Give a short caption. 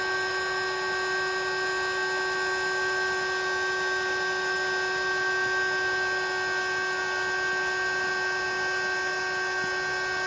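Battery-powered electric air pump starting up and running steadily while inflating an inflatable boat through its hose.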